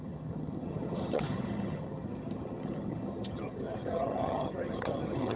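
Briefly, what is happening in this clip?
Golf club striking the ball on a tee shot.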